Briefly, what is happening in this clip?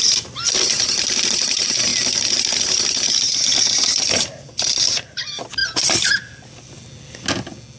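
Little Live Pets battery-powered toy mouse's small motor whirring and rattling as it runs in its plastic wheel.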